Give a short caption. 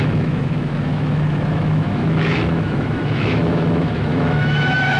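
A racing car's engine running at speed, a steady drone.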